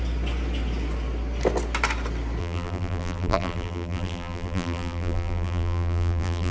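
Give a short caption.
Metal hand tools and parts clinking as they are picked up and set down on a steel workbench: a few separate sharp clinks.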